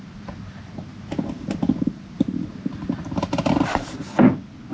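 Irregular clicks and knocks, thickening into a quick cluster about three and a half seconds in, then one sharp loud knock and a smaller one near the end.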